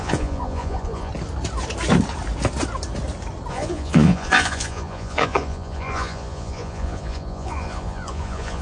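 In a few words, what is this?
dishes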